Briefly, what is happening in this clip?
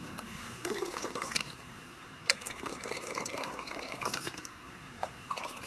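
Liquid poured through a funnel into a narrow-necked metal bottle, with a faint tone rising in pitch as the bottle fills. Sharp clicks and knocks of the bottle and funnel being handled sound throughout.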